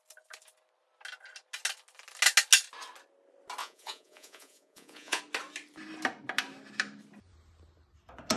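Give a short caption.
Scattered metal clanks and clicks of tools and parts during bandsaw assembly.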